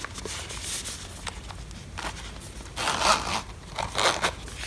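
Metal zipper drawn open around a lipstick case in short rasping pulls, the loudest about three seconds in, with light handling of the case between them.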